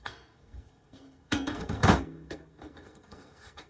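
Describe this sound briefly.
Handling of a brass cymbal and hand tools on a workbench: scattered light clicks and rubbing.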